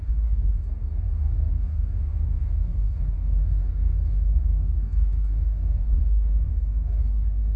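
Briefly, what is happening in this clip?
Steady low rumble of a double-decker coach under way, heard from inside its passenger cabin.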